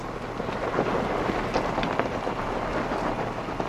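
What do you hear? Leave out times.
Jeep Wrangler's tyres crunching and grinding over loose rock and gravel as it crawls up a steep eroded track, with many small crackles and knocks of shifting stones, over the low, steady note of the engine.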